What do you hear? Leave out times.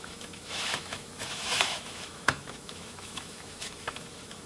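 Plastic bottom cover of a laptop being prised off by hand: intermittent scraping and rubbing of plastic on plastic.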